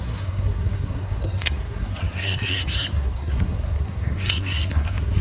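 Birds calling: short high chirps every second or two, with a couple of longer, lower calls, over a steady low rumble.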